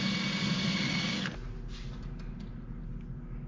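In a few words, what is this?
power drill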